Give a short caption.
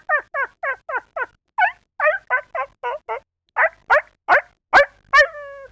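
A person imitating a dog with their voice.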